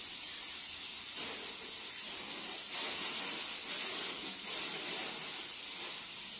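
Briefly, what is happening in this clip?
A steady machine hum.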